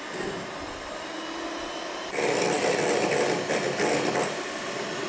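Electric hand mixer running steadily, its twin beaters whipping cream in a glass bowl. It gets louder for about two seconds in the middle, then settles back.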